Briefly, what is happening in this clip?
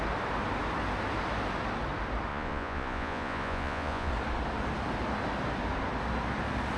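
Street traffic: cars running past over a steady road noise.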